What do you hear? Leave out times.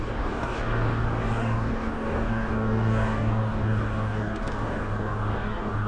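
Steady low engine hum of a motor vehicle running, over general outdoor noise.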